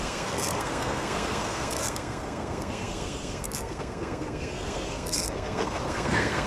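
Sea swell washing against shore rocks with wind on the microphone, a steady rushing noise. Brief high hisses rise out of it about every second and a half.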